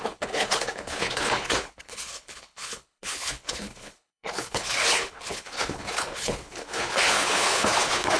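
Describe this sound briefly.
Cardboard toy box and its plastic packaging being opened and handled: irregular rustling and crinkling of cardboard, paper and plastic wrap.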